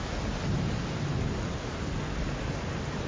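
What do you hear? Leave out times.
Wind buffeting the microphone of a camera carried while skiing.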